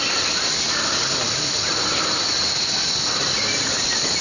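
Steady chorus of insects in dense jungle, a continuous high-pitched buzzing that holds even throughout.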